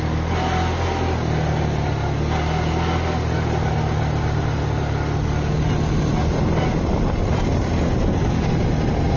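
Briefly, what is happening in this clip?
ATV engine running while riding along a dirt trail, its note rising and falling in pitch several times as the throttle changes.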